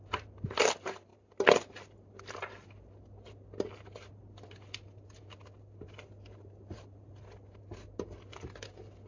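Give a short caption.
Thick clear slime mixed with lipstick and eyeshadow being pressed, stretched and poked by hand, making sharp wet clicks and pops as trapped air pockets burst.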